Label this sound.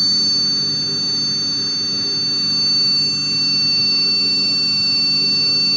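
buzzer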